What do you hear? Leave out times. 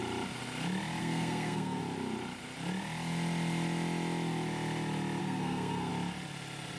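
2009 Kawasaki Ninja EX250's parallel-twin engine running just after start-up. It idles.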